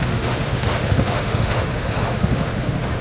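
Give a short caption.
A horse's hooves loping on soft dirt arena footing.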